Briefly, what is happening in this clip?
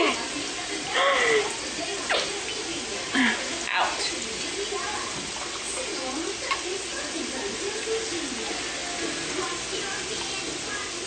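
Potatoes frying in a pan on the stove: a steady sizzle with scattered faint crackles.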